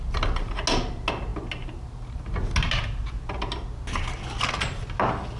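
Open-end wrench clicking and clinking against the square set screws on a garage door torsion spring as they are loosened: irregular metal clicks, the sharpest about half a second in and again near the end.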